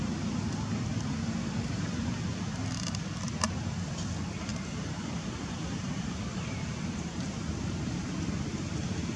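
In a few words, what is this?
ambient noise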